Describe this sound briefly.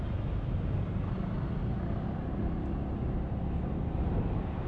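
Wind buffeting the microphone of a moving motorbike, with the motorbike's engine running underneath.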